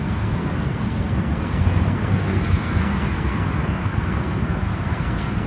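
Steady low outdoor background rumble, with a few faint ticks and a couple of brief faint high chirps.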